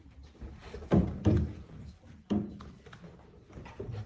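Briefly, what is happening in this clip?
A few short knocks and scuffs from puppies moving on a small chain-hung wooden bridge, its boards shifting under their paws.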